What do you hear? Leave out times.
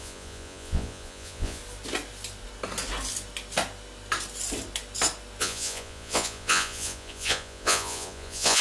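Metal kitchen tongs clacking against each other and knocking on a wooden chopping board while raw chicken breasts are turned over, an irregular string of sharp clicks.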